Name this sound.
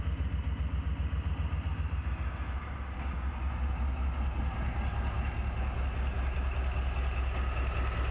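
diesel locomotive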